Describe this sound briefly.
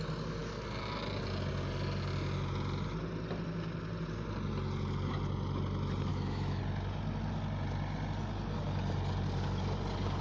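Diesel engines of a Hitachi wheeled excavator and a farm tractor running throughout, the low engine note stepping up and down as the excavator digs and loads soil.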